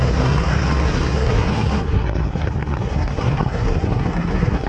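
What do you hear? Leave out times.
Rental kart engine heard onboard at racing speed, running hard for a whole lap section. Its note drops and rises again several times as the kart slows for corners and accelerates out of them.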